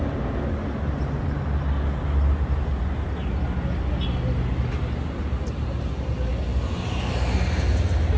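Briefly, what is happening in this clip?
City street ambience.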